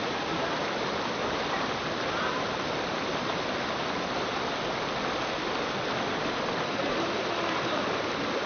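Waterfall pouring, a loud, steady, even rush of falling water.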